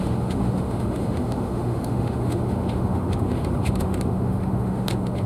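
Cats crunching dry kibble: many small, irregular clicks over a steady low hum.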